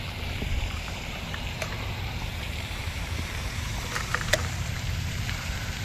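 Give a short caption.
Steady hiss of rain and a splashing pond fountain.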